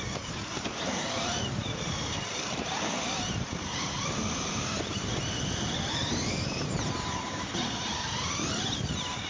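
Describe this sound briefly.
Electric motors and gears of 1/10 off-road RC buggies, the onboard Team Associated B74.1 among them, whining and rising in pitch again and again as they accelerate along the track, over a steady hiss.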